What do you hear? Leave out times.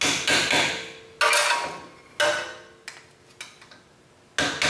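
Hammer blows seating the metal dust cap onto the front wheel hub of a 100 Series Toyota Land Cruiser, with about seven irregularly spaced metallic strikes that each ring briefly and die away.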